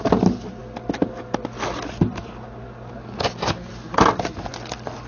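Sealed trading card box being cut open with a box cutter and handled: scattered clicks, scrapes and rustles of blade, cardboard and plastic wrap, the sharpest snap about four seconds in.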